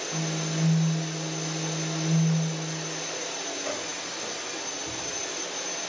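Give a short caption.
CNC milling of 42CrMo4 alloy steel with a 12 mm three-flute carbide end mill.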